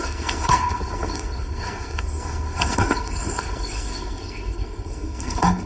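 Thrown butter knives hitting a wooden log target: three sharp thunks, about two and a half seconds apart, the first with a short metallic ring.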